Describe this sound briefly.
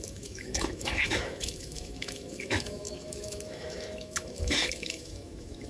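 Water from an outdoor standpipe tap dripping and splashing as hands, arms and face are washed under it, in scattered irregular splashes and drips.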